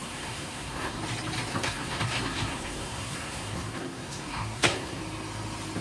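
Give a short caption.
JCB 3DX backhoe loader's diesel engine running steadily under load as it digs soil, with a hiss over a low hum.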